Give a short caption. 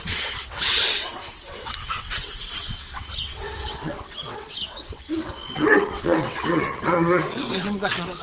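Several dogs vocalizing as they play, wrestle and jump up at a person.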